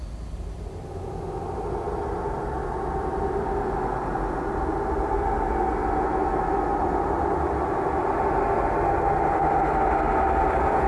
Sound effects > Other
Wind effect
Created in Audacity by blowing very gently into mic with a little distortion and sliding stretch.